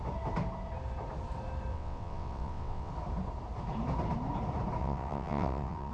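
Singapore MRT train running between stations, heard from inside the carriage: a steady low rumble of wheels on rail with a steady whine over it, and a sharp click about half a second in.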